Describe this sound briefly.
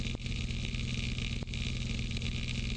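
Inflatable hovercraft's engine and caged propeller running steadily at cruising speed, a constant loud drone.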